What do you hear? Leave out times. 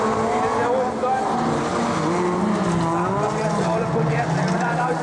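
Several folkrace cars racing on a dirt track, their engines revving up and down as they accelerate and lift off, several engine notes overlapping.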